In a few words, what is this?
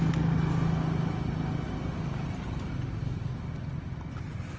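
plastic bottle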